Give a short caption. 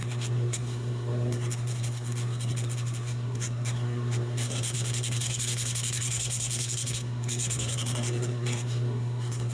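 L'emouchet twin-tip marker nib stroking and scratching across paper while colouring in.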